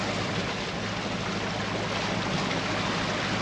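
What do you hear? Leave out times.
Motor yacht under way: its engine humming steadily, with water rushing along the hull and wind noise.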